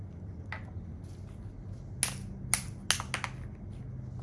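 Plastic bottle cap being twisted open: one light click about a second in, then a quick run of five or six sharp clicks a little after two seconds in.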